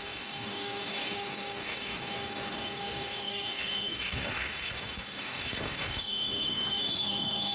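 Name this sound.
CNC router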